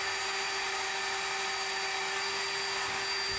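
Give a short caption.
Greenworks 24-volt cordless drill drilling pilot holes upward into a wooden header board.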